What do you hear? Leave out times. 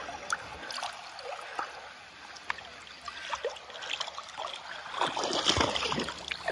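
Shallow seawater splashing and sloshing around wading feet.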